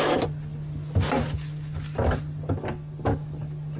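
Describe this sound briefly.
Machinery working in a pottery workshop.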